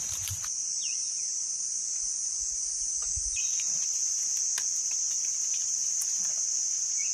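Steady, high-pitched drone of insects, with a few faint clicks.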